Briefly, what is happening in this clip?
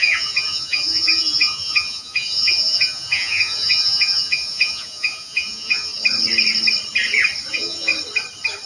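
Insects trilling steadily.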